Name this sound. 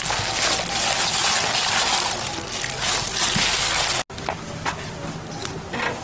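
plastic glove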